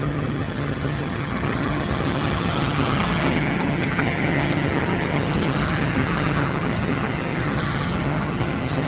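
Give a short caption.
Engine noise of a passing motor vehicle.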